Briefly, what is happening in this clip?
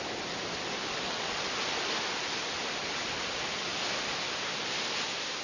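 Heavy ocean surf breaking on the beach.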